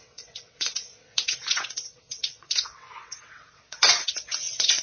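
Mustard and cumin seeds crackling and popping in hot oil in a steel pot, the tempering (tadka) stage. Irregular sharp pops throughout, thickest about four seconds in.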